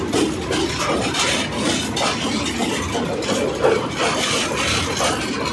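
Indian Railways passenger train coaches rolling past close by: a steady rumble of wheels on the rails, with repeated irregular clacks and knocks from the bogies and rail joints.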